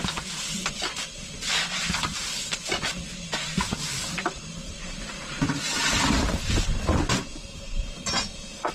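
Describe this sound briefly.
Long thin wooden rolling pin working flatbread dough on a low round wooden board, with irregular light knocks and clacks of the pin against the board.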